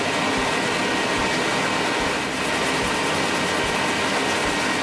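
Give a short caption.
A shop machine running with a steady drone and a constant faint whine.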